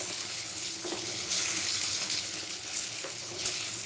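Orange segments sizzling in hot caramelized sugar syrup in a tawa, being stirred with a spatula that gives small scrapes and clicks against the pan. The sizzle is a little louder about halfway through.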